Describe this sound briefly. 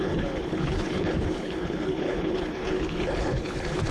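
Mountain bike rolling along a dry dirt singletrack: a steady noise of knobby tyres on dirt and gravel, with a few knocks and rattles from the bike over bumps.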